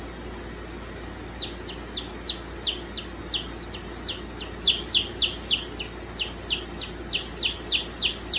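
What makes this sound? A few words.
chick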